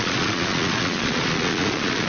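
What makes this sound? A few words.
river rapids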